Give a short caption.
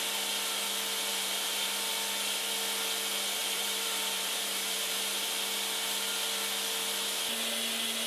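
Brother Speedio CNC machining center milling metal.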